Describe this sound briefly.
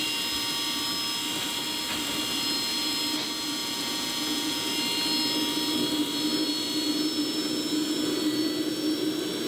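RC model turbojet engine (about 70 lb thrust) starting up.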